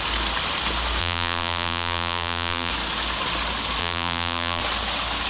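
Garden fountain jets spouting up from pipes and splashing into a pool, a steady rushing and hissing water noise over a low rumble.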